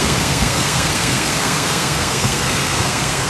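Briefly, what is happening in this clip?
Storm wind of about 41 mph gusting hard, with rain, buffeting the phone's microphone in a steady rush with a heavy low rumble.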